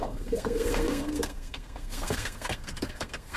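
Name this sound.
pigeon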